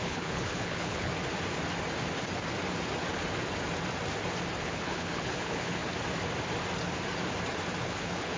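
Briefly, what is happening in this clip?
Heavy rain pouring steadily onto a paved street in a thunderstorm.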